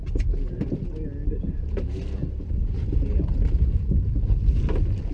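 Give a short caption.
Wind buffeting the microphone over a steady low rumble of a small boat on the water, with a few light knocks.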